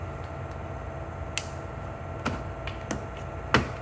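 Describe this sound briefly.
Plastic pry tool working at a plastic interior cover on the inside of a car door.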